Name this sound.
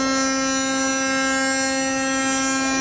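CNC milling machine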